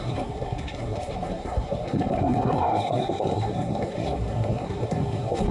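Underwater bubbling of scuba exhaust, heard through an underwater camera, swelling into a louder burst of bubbles about two seconds in and again near the end, with faint scattered clicks in the water.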